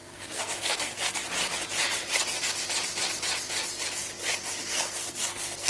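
Rubber-gloved hand rubbing back and forth over a freshly etched steel cutlass handle, about three rubbing strokes a second, stopping just before the end.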